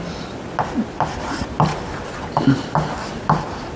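Chalk writing on a blackboard: faint, sharp, irregular taps, about eight in four seconds.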